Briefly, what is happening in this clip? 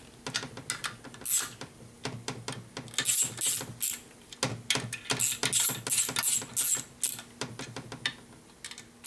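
Hand ratchet wrench clicking in quick runs of rapid clicks with short pauses between, as bolts are run into a shovelhead engine's crankcase.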